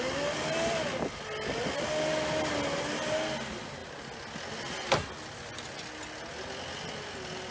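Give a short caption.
Cat 299D2 compact track loader's diesel engine working under hydraulic load while it digs and pushes dirt.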